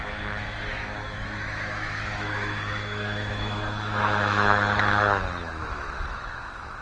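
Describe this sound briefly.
Flywing FW450 electric RC helicopter's motor and rotor running at a steady pitch, getting louder for a moment.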